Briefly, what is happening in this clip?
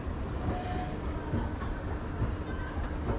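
Escalator running, a steady low rumble and rattle with scattered clicks from the moving steps, over a faint steady hum.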